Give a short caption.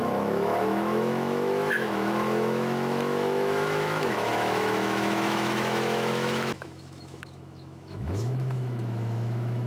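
Ford Mustang GT's 4.6-litre V8 through a Pypes Violator exhaust, accelerating hard under full throttle: the engine note climbs in pitch and drops back at each automatic upshift, run after run. Most of it is heard from inside the cabin.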